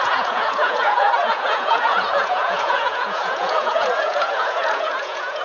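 Studio audience laughing at a punchline, the laughter slowly dying down.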